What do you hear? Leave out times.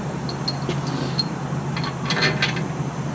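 Light metallic clinks and ticks as parts are handled inside a bare Gen 3 Hemi engine block.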